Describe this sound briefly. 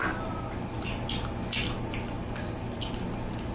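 A person eating close to the microphone: wet chewing with frequent sharp mouth clicks and lip smacks, a few louder ones standing out, over a steady low background hum.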